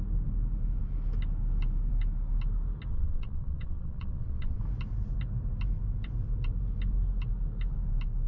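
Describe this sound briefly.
Cabin sound of a 2020 Volvo V60 T5 Cross Country with a 2.0-litre turbocharged four-cylinder, on the move: a steady low rumble of engine and tyres.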